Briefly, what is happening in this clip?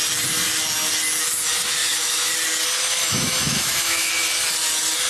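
Angle grinder with a sanding disc spinning up and grinding the shaped wooden wing pieces, its whine dipping and recovering as it is pressed into the wood.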